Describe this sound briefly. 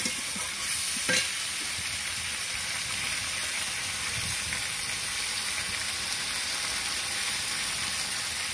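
Potatoes and capsicum sizzling in hot oil in a metal kadai while a metal spatula stirs and scrapes them, with scattered clicks and knocks of the spatula against the pan.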